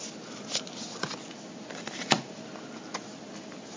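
Pokémon trading cards being handled and flicked: faint scattered clicks, about six in four seconds, the sharpest a little past two seconds in.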